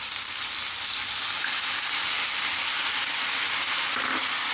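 Sweet corn kernels sizzling in hot oil in a metal wok with fish sauce freshly poured in: a steady frying hiss that slowly grows louder. About four seconds in, a short clatter as a spatula goes into the pan to stir.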